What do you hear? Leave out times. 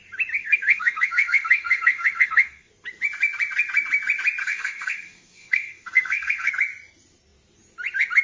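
Male yellow-vented bulbul singing its challenge to rivals.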